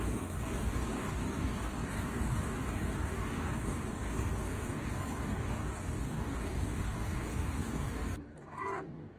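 Thin slices of beef skirt (anchangsal) sizzling in a frying pan, a steady hiss that cuts off about eight seconds in. It is followed by quieter room tone and one short sound.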